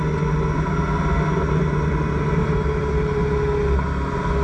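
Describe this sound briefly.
Locost race car's engine heard onboard at racing speed, running hard under load.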